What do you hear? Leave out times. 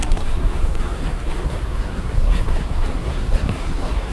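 Outdoor park ambience.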